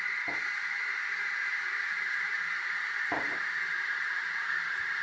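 Sage (Breville) Oracle Touch steam wand automatically texturizing milk in a stainless steel jug: a steady loud hiss, with two low thumps along the way. The hiss cuts off suddenly near the end, as the auto milk function stops at its set temperature of 65 °C.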